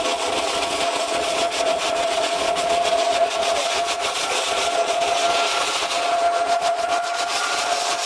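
Hazelnut thresher (patoz) running steadily with a constant hum, while hazelnuts in their husks are sucked up its corrugated suction hose, rattling continuously through it.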